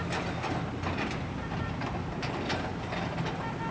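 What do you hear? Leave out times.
Diesel engines of two tracked demolition excavators, a Komatsu and a Caterpillar 325C, running steadily under load. Over the engines comes a continuous irregular clatter of concrete and masonry rubble cracking and crunching as the shear and the hydraulic breaker work it.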